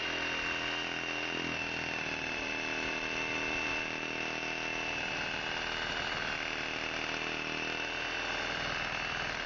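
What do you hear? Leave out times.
Milwaukee M18 Fuel Sawzall cordless reciprocating saw running at full speed, its heavy-duty wood blade cutting into a wet tree stump. It runs in two long bursts.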